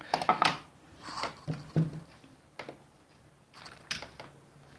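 Pliers and stripped copper wire being handled against a plastic switchboard plate while wire ends are twisted and tightened: irregular clicks and taps with short quiet gaps.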